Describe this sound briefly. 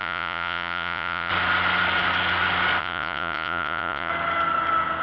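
Tractor engine running steadily under way, heard from the tractor itself, with a constant engine tone that drifts slowly in pitch as the speed changes a little.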